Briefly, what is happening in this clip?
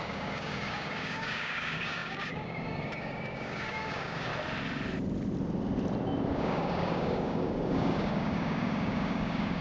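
Takeuchi machine running an FAE forestry mulcher head: a steady engine drone under load, with the rushing noise of the mulcher cutting through brush and debris swelling and easing several times.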